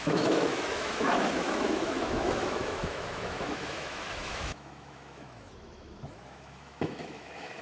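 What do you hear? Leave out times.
Water rushing down a concrete dam spillway.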